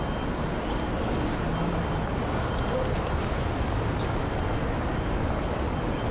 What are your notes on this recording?
sparse sounds around Kita district. streets here are deserted at this time. businesses and restaurants are closed. sonic scape dominated by fans of air conditioning.